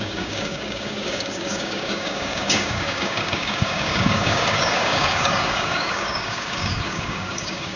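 Playmobil garden-railway train running past on the track: a steady rolling rattle that builds as it comes closer and fades as it goes by, with one sharp click about two and a half seconds in.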